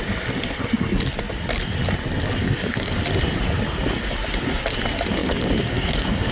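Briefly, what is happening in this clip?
Scooter rolling along a sidewalk: a steady low rumble of the wheels with wind on the microphone, and scattered clicks and knocks over it.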